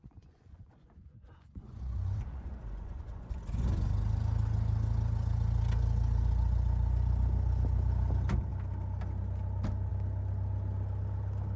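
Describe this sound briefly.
Cessna F152's four-cylinder Lycoming piston engine heard from inside the cabin.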